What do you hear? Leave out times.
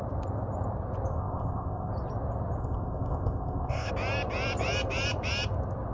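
Tufted titmouse scolding.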